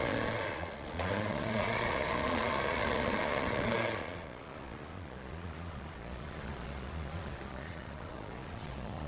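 Car engine revving loudly for about four seconds, then dropping to a lower, steady running. Near the end another engine revs up again with a rising pitch, in the echo of a parking garage.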